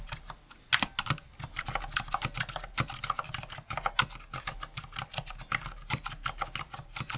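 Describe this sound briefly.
Slow typing on a MonstarGear NINJA87 ALU XO tenkeyless mechanical keyboard with an aluminium case and plate, stock Gateron Silent Yellow linear switches, and silicone and Thinsulate dampening inside. The keystrokes come in a continuous run.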